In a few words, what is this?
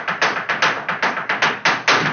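cracks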